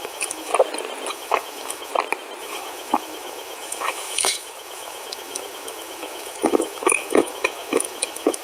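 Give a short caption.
A chunk of dry clay being bitten and chewed close to the microphone: a run of small crisp cracks.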